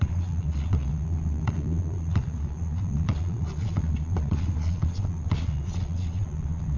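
Basketball dribbled on a hard outdoor court: irregular bounces about every half-second to a second, with a sharper bang about five seconds in.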